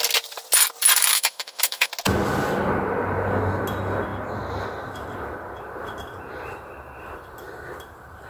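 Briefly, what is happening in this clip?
Hand-tool work on an ATV front suspension and wheel hub: metal scraping and squeaks.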